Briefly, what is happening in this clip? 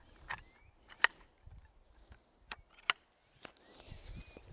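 Irregular sharp clicks and clatters of metal objects being handled, some ringing briefly, with two busier stretches of rattling.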